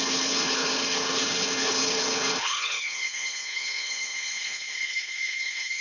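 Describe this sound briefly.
A sharp knock.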